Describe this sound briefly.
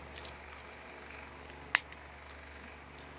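LEGO plastic pieces being handled.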